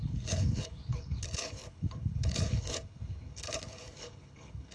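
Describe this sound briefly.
Hand auger boring into a hewn timber beam.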